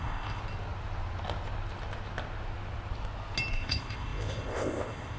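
Eating utensils clinking against dishes during a meal: a few light clicks, then two ringing clinks a little after halfway.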